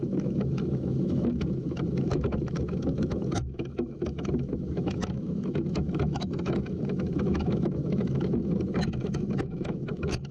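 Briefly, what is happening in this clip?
Hailstorm with rain coming down hard: a loud, steady rush with many sharp ticks of hailstones striking close by.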